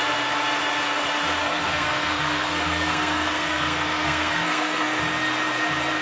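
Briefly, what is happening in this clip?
Electric food processor switched on and running steadily, its motor spinning up at once to a continuous whine, as it purées roasted yellow bell peppers.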